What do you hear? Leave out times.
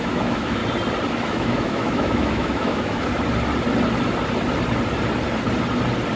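A steady mechanical hum with background noise, holding an even level throughout.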